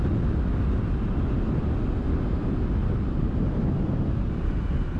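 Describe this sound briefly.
Steady, loud rush of wind and road noise on a helmet-mounted action camera's microphone while riding a motorcycle at highway speed.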